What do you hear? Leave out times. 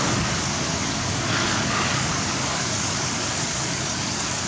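Wind-driven heavy rain in a severe tropical cyclone: a loud, steady rush of pouring rain and strong wind.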